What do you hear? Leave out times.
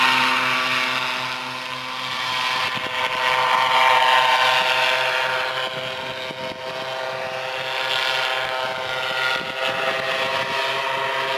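Walkerjet RR paramotor engine and propeller on a powered paraglider trike, running hard at a steady pitch.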